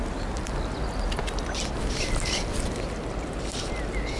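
Steady low rush of a stream, with a few faint short bird chirps and several light clicks.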